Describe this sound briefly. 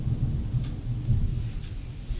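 Thunder rolling in a deep, drawn-out rumble in two swells.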